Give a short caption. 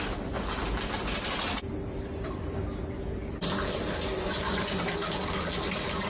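Kitchen work noise: a running tap and light clicking and clattering, changing abruptly a few times.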